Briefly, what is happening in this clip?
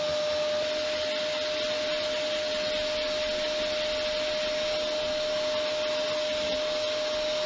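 Vacuum cleaner running steadily, its hose nozzle held against a cat's fur.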